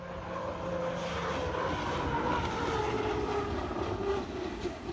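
Unlimited hydroplane's turbine engine running flat out on a qualifying lap: a loud whine that builds and then slides lower in pitch as the boat goes past.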